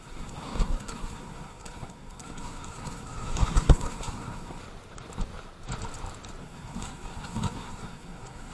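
Downhill mountain bike, a Trek Session, rattling over rough bike-park trail: chain slap and clattering frame and suspension over tyre noise, with a heavy thump about four seconds in.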